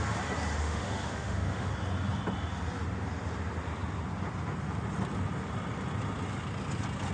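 Auto-rickshaw engine running steadily as it drives, with road traffic noise around it, heard from inside the open-sided passenger cabin.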